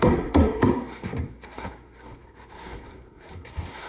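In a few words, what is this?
foam board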